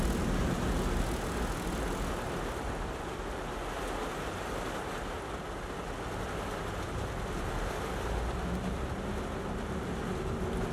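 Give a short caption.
Inside a car's cabin while driving in heavy rain: a steady hum of engine and wet-road tyre noise, with rain striking the windshield.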